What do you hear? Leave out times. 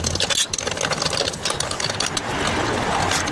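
Irregular metallic clicks and clinks of a socket tool working loose the cylinder head bolts of a Briggs & Stratton 2 hp engine, with the bolts knocking against the metal as they come out.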